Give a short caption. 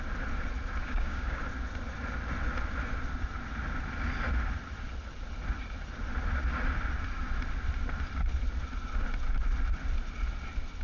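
Wind buffeting an action camera's microphone over the rumble and rattle of mountain-bike tyres on a rocky trail during a fast descent.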